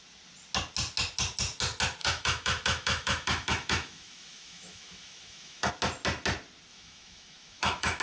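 Quick light hammer taps on a tractor engine's steel connecting rod clamped in a bench vise, seating its new bearing insert: a fast run of about six taps a second for three seconds, then two shorter groups of four or five taps.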